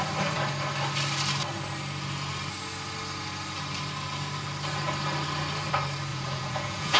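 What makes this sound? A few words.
excavator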